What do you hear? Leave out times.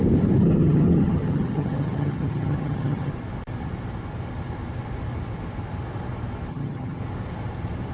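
Roar of a violent wedge tornado, a steady rushing rumble.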